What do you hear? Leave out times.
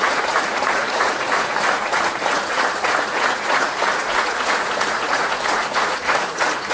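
Concert audience applauding.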